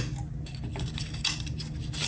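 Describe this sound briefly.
Scattered sharp clicks, scrapes and small rattles of a rusted diecast model pickup being taken apart by gloved hands: the metal body and plastic chassis parts clicking and knocking against each other as they come loose, with soft glove rustling between.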